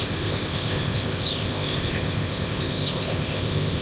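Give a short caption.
Scattered short bird chirps and a few drawn-out calls over a steady low engine hum that slowly grows louder as a vehicle draws near.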